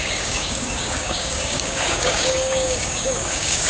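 Countryside ambience: a steady high insect drone with small birds chirping, and a low call of a short note, a longer held note and another short note, about two and a half seconds in. A couple of faint clicks are heard in between.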